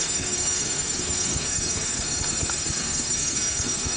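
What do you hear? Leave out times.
Steady hiss and hum of a camcorder's sound track in a quiet room, with a few faint ticks scattered through.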